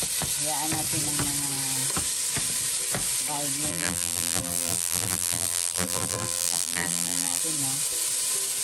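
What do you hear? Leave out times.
Shredded carrots frying with onions and garlic in a pot, sizzling steadily, while a wooden spatula stirs and scrapes them against the pan again and again.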